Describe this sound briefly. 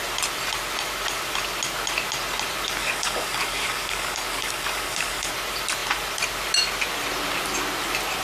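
Wooden chopsticks clicking and scraping against a ceramic rice bowl while eating, a steady scatter of small sharp clicks.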